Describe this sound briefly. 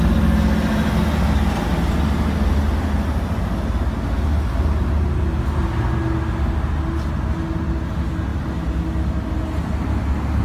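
Steady road-traffic noise with an engine's low hum running under it.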